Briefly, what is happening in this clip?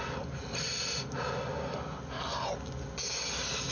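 A man eating close to the microphone.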